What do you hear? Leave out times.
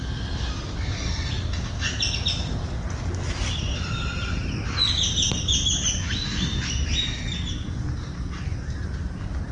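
Small songbirds chirping and singing intermittently.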